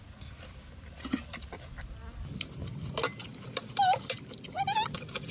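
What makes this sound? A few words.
cutlery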